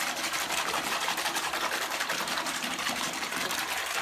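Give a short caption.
Bathwater being churned hard to whip up foam from a bath bomb: a loud, steady rushing with a fast flutter that starts and stops abruptly.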